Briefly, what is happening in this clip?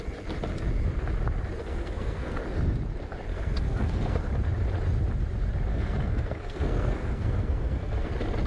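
Wind buffeting a GoPro's microphone during an e-mountain-bike ride, a loud steady rumble with scattered knocks and rattles from the rough trail.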